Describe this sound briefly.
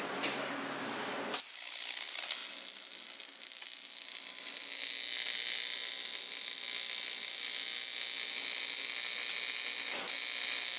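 TIG welding arc buzzing and hissing steadily as an aluminium intercooler end tank is welded.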